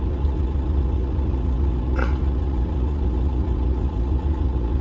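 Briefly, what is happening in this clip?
Nissan Terrano's engine idling steadily, heard from inside the cabin.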